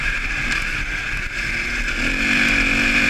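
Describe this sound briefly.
KTM enduro motorcycle engine running hard off-road, its pitch repeatedly climbing as it revs up through the gears and dropping on each shift or throttle lift, with a steady hiss over it.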